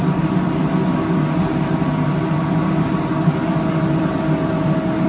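Steady machine drone with several faint steady tones humming through it: commercial kitchen equipment running.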